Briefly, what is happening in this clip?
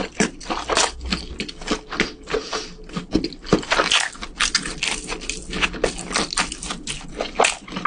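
Close-miked chewing of a bite of sotteok, a skewer of sausage and rice cake in red sauce.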